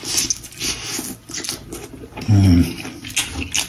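Close-up chewing of a bite of birria pizza: crunchy, wet mouth sounds with frequent small clicks, broken by a brief hummed vocal sound about two and a half seconds in.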